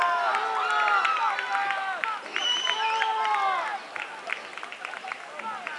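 Several high voices shouting and cheering in overlapping, drawn-out calls, loud for the first four seconds and quieter after, with a few sharp clicks among them.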